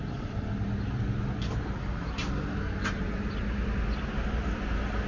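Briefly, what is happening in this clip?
Street traffic.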